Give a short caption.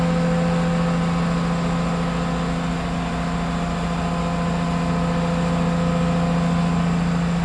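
Case IH 2388 combine's diesel engine running steadily as the machine moves slowly: a steady low drone with fainter higher tones that come and go.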